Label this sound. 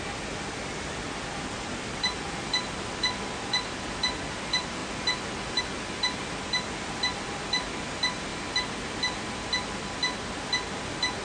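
amplifier test tone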